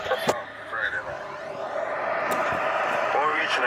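Low talking inside a car cabin, with a rushing noise of traffic that builds over the last two seconds. Two sharp clicks, about half a second and two and a half seconds in.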